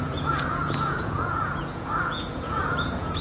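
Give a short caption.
Wild birds calling: many short calls repeated throughout.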